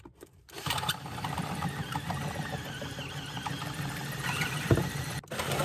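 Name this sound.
power drill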